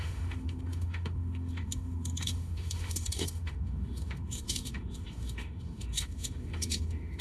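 Nitrile-gloved fingers rubbing old engine oil around the rim and gasket of a new spin-on oil filter, giving scattered light clicks and scrapes against the metal filter can. A low steady hum runs underneath.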